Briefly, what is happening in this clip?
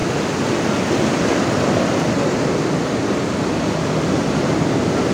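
Ocean surf breaking and washing over a shallow beach: a steady rush of water that swells and eases with the waves.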